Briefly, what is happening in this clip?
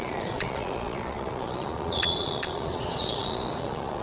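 Small birds chirping and singing fast trills, over a faint steady hum.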